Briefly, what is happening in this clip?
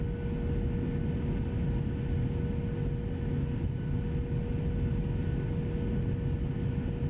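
Steady cabin noise inside a Boeing 737-800 airliner on its descent: a low, even rush of turbofan engine and airflow with a steady engine hum held through it.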